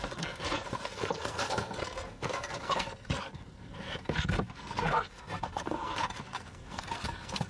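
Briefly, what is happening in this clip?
Cardboard pizza box being handled and opened: steady scraping and rustling of cardboard with scattered knocks, and a few heavier thumps as it is moved and set down.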